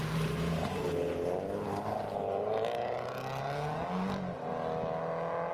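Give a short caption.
Performance car engines driven hard, the engine note climbing and dropping several times as the cars accelerate and change gear through a corner.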